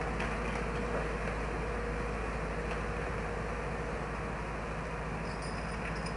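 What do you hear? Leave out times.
Heavy diesel engine running steadily at idle.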